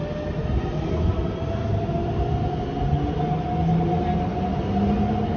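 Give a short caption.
Mitsubishi GTO VVVF inverter of a Keikyu 600 series train whining as the train accelerates away from a station, heard from inside the car. Several tones rise steadily in pitch over the low rumble of motors and wheels.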